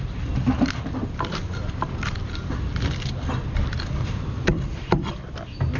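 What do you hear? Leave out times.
Cleaver scraping and cutting a fish on a wooden chopping board: a scattered series of short sharp clicks and knocks from the blade on the fish and board, over a steady low rumble.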